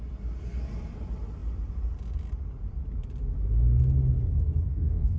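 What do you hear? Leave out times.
Low rumble of a car's engine and tyre noise while driving on a paved road.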